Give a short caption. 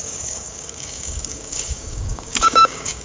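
Metal detector giving short, high beeps as a handful of soil is passed over its search coil, signalling a metal target in the soil.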